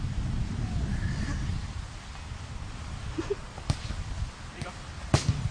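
Baseball bats knocking a ball about on grass: two sharp knocks, about four and five and a half seconds in, the second the louder. Under them runs a low rumble of wind on the microphone.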